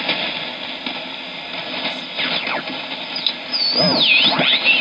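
Kenwood TS-590SG HF transceiver receiving 80 m lower sideband through an extension loudspeaker while its tuning knob is turned: band hiss, then mistuned voices and a whistle sliding down and up in pitch as the tuning sweeps past stations.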